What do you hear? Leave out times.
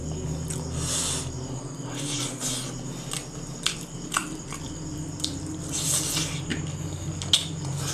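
Close-up chewing and lip-smacking as a person eats rice and chicken curry by hand, with many short wet mouth clicks and smacks.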